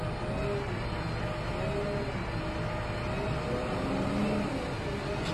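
Heavy diesel engine running steadily, a continuous drone with faint wavering tones on top.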